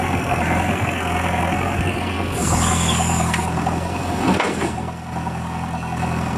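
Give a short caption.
JCB backhoe loader's diesel engine running steadily while the backhoe arm digs through wet mud, with a steady mid-pitched whine over the engine and a few scattered knocks.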